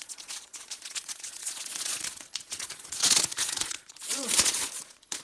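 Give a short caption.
Clear plastic packaging sleeves crinkling as they are handled and the kits are pulled out of them.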